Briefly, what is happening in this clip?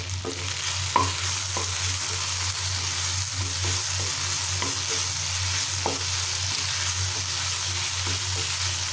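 Spatula stirring macaroni pasta and vegetables in a non-stick pan.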